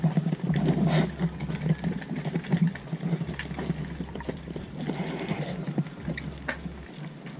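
Underwater ambience heard through a GoPro's waterproof housing: a muffled, steady wash with a low hum and scattered faint clicks and crackles, two sharper clicks standing out about a second in and near the end.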